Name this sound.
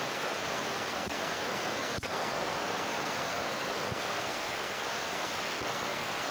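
noise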